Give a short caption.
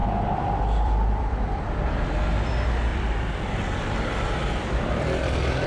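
Street traffic close by.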